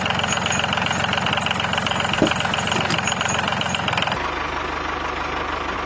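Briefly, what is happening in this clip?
Tractor engine running steadily at a low idle-like chug.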